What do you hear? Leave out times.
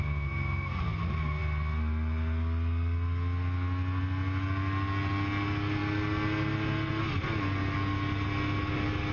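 Yamaha R1 inline-four engine at full throttle.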